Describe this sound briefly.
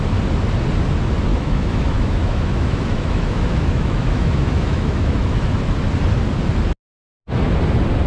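Steady rushing roar of white water: a mountain river tumbling over boulders below a waterfall.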